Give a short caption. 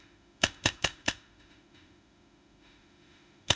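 Paintball marker firing: sharp pops in quick bursts of two to eight shots, with single shots between the bursts.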